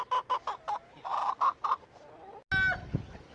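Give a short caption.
A flock of domestic chickens clucking, in fast runs of clucks that swell and fade in waves.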